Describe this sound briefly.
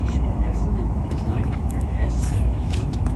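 Soccer ball taps and sneaker scuffs on a concrete driveway: many short, irregular knocks and scrapes over a steady low rumble.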